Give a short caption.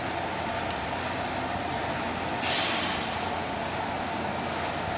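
Steady mechanical drone of workshop background noise.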